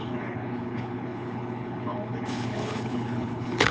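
Steady low hum of kitchen room sound from a phone recording, with a high hiss coming in after about two and a half seconds. There is a sharp click at the start and another just before the end.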